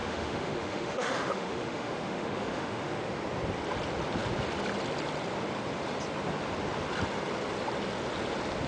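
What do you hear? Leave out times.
A steady rush of choppy, storm-swollen river water washing against a railing and over a flooded walkway, mixed with wind.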